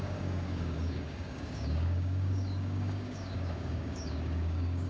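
Utility side-by-side (UTV) engine running steadily on a dirt track, its low hum swelling about two seconds in. Over it, a bird gives a string of short, high, downward-sliding chirps.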